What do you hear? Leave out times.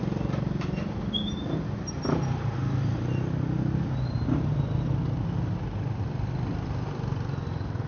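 Motor scooter engines running at low speed close by.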